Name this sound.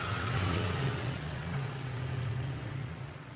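car engine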